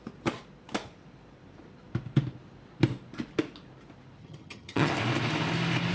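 Plastic and metal clicks and knocks as the lid and stainless chopper bowl of a Mito BS100 blender are fitted onto its base. About five seconds in the motor starts and runs at a steady whir, its pitch rising slightly, grinding whole spices into a paste.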